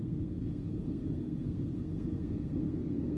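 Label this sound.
airplane cabin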